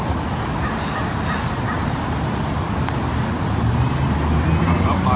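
Low outdoor background with faint distant voices, and a single short click about two and a half seconds in: a putter striking a golf ball.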